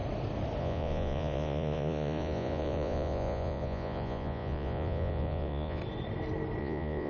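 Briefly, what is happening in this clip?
Steady street traffic noise with a vehicle engine running.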